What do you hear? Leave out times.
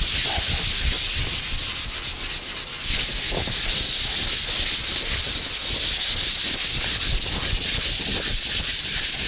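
220-grit sandpaper on a hand sanding block scraping over a primed car fender in quick back-and-forth strokes, block-sanding the primer down through a guide coat.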